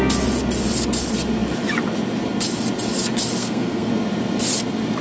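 Paint being sprayed in short bursts: about seven brief hisses, three in the first second and a half, three more close together around three seconds in, and one near the end.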